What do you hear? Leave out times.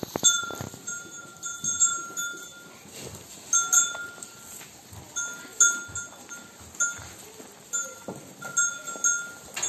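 A small sheep bell clinking again and again at an uneven pace as the sheep move and the lambs suckle, with low sheep bleats and a few sharp knocks.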